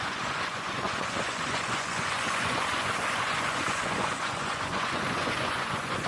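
Surf breaking and washing up a sandy beach, with wind buffeting the microphone: a steady rushing noise.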